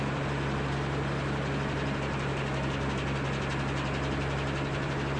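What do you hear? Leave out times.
The engine-driven Frick sawmill running steadily, with a strong, even engine hum and no pauses or changes in pitch.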